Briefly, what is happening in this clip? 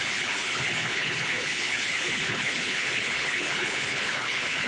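Engine-driven areca nut peeling machine running while it peels nuts: a loud, steady rushing hiss.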